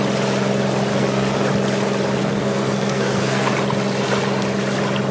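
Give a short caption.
A steady low hum of several fixed tones over a faint hiss, holding an even level throughout.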